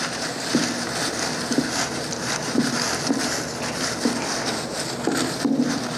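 Paper slips rustling and shuffling as a hand stirs them inside a clear acrylic draw box, with a few light, irregularly spaced knocks.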